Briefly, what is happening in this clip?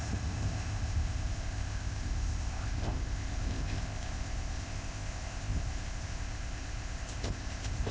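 Diesel engine of the digging machine holding the shoring box, idling steadily with a deep low hum, with a few light knocks over it.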